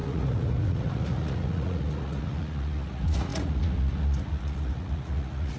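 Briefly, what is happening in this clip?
A few short clicks of a 10 mm socket being worked on the upper strut cover bolts.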